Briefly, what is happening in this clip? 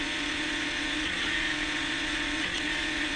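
RC boat's motor running steadily at one strong pitch, heard from on board the boat.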